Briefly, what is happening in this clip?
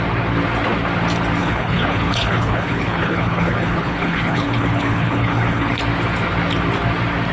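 A person eating roast chicken and rice by hand: wet chewing and squishing mouth sounds with scattered sharp clicks, over a steady low hum.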